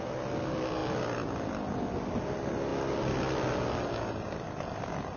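Racing karts' Honda GX-series single-cylinder four-stroke engines running at race speed, the engine note rising and falling as the karts accelerate and lift.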